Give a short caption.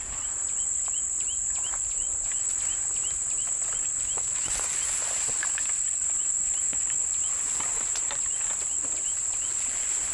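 Steady high-pitched chorus of insects.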